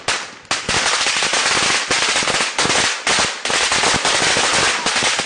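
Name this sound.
firecracker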